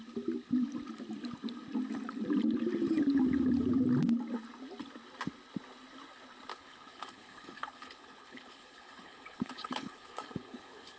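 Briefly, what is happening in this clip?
Water and bubbles heard through an underwater camera in a pool.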